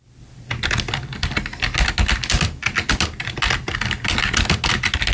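Rapid computer keyboard typing, a quick irregular run of key clicks that starts just under a second in and cuts off abruptly at the end.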